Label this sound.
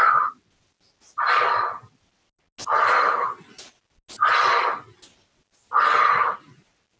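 breathing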